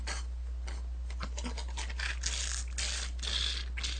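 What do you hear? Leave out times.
Juice box drained through a straw while the carton is squeezed.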